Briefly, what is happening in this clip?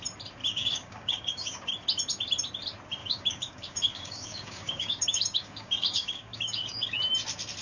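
Several domestic canaries chirping and singing together in a cage: a steady stream of quick, high chirps and trills, with a few short rising notes now and then.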